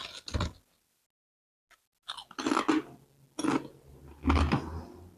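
A person biting into and chewing thick kettle-cooked crinkle-cut potato chips: a few faint crunches, roughly one a second, starting about two and a half seconds in. Before that, near the start, the chip bag rustles briefly as a chip is taken out.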